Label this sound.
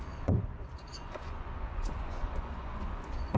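throwing knife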